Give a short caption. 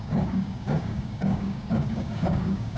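Double-headed steam locomotives AC16 221A and PB15 448 working toward the listener.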